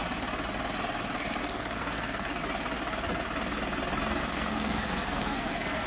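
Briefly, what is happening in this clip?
Dump truck's diesel engine running steadily at low revs while the truck manoeuvres.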